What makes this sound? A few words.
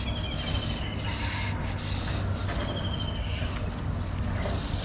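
animal call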